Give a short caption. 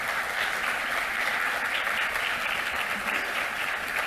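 Audience applauding: many hands clapping together, starting abruptly and keeping up steadily.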